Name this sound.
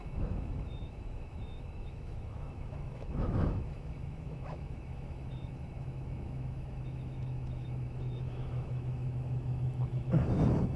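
vehicle engine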